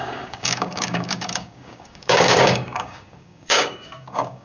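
Hand tools and metal moped parts clicking and knocking during the strip-down of a Piaggio Ciao, with a longer, louder clatter about two and a half seconds in and a sharp click a second later.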